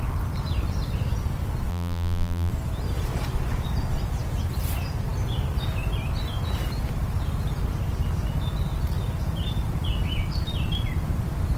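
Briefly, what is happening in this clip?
Steady low rumble of wind on the microphone, with small birds chirping and twittering on and off in the background and a few light handling clicks.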